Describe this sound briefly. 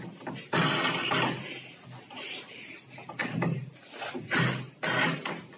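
Plywood star knobs handled on wood: irregular scraping and rubbing as they slide along a wooden rail, with short knocks as they are set down.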